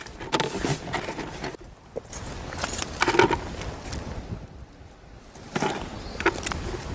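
Clams being gathered on a stony shore: hard clicks and clatters of shell against stone and shell, in three short bursts. Near the end, clams are dropped into a plastic bucket of other clams.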